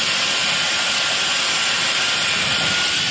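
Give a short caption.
Bench drill press running with a steady whine and hiss as its bit bores holes in a wooden disc.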